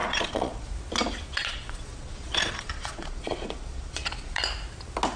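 Hard plastic LEGO DUPLO bricks and play-food pieces clicking and knocking together as they are handled and set down on a table, in a string of short, irregular clicks.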